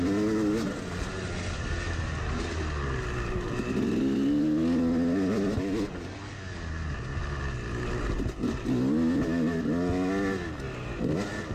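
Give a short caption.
Yamaha 250 two-stroke dirt bike ridden along a trail.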